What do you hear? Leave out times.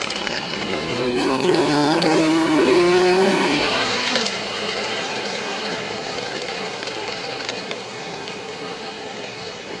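Buell 1125R motorcycle's 1125 cc V-twin engine accelerating hard.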